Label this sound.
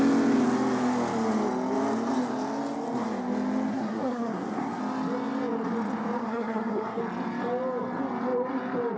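car engine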